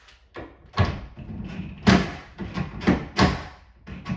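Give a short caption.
Cordless driver run in short bursts on the hinge screws of a binding upper cabinet door, mixed with sharp knocks and clatter of the door and cabinet, several of them loud.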